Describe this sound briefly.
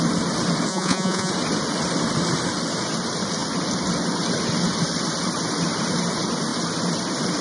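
Fountain jets arching through the air and splashing down into a pond: a loud, steady rush of falling water.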